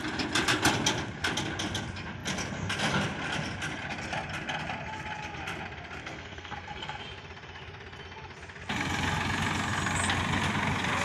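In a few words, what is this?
tractor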